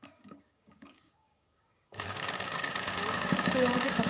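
Sewing machine starting suddenly about two seconds in and running at a steady fast stitching rhythm, sewing a seam; a few soft handling clicks come before it.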